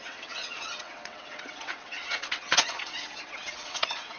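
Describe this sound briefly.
Charcoal crackling and vegetable slices sizzling on a wire grill over a clay charcoal stove: a continuous, irregular patter of small pops and ticks, with a few sharper pops.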